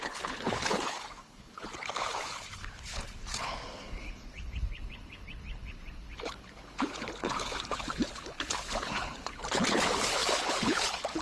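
A hooked smallmouth bass splashing and thrashing in the water close by as it is played to the net, with water sloshing throughout. A short run of quick, even clicks comes near the middle, and the heaviest splashing comes about nine and a half seconds in as the fish breaks the surface.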